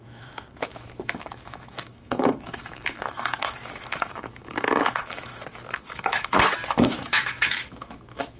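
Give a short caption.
A small printed cardboard product box being torn open and crinkled by hand, with scattered rustles and sharp clicks.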